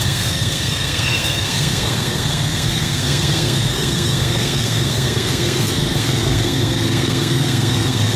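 Steady outdoor background: a constant low hum under an even high-pitched drone, with no distinct events.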